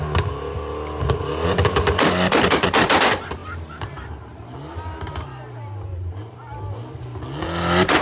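Mitsubishi Lancer's exhaust as the engine is revved, popping and crackling in rapid strings of sharp bangs about one and a half seconds in and again near the end, over a rising and falling engine note.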